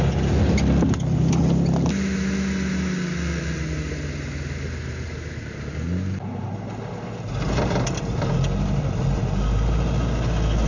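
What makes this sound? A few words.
4x4 engine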